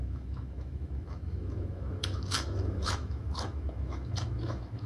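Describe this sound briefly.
Close-up eating of papaya salad and crisp lettuce leaves: wet chewing broken by sharp crunches, which come thickest in the latter half.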